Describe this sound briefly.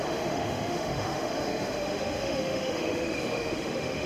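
Electric metro train running in beside the platform: a steady loud rumble of wheels on rail.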